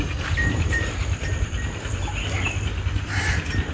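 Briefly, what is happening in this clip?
Farmyard background: a steady low rumble with a few faint, short bird chirps.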